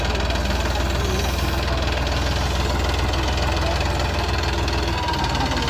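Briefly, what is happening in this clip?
Eicher 380 tractor's diesel engine running steadily as it pulls a tine cultivator through the field.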